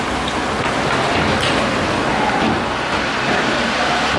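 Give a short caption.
Steady sizzling of chebakia pastries in hot frying oil, with about four sharp knocks of a wire mesh basket being worked in the pot of honey.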